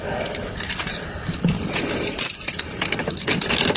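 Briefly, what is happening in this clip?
A string of clicks and knocks.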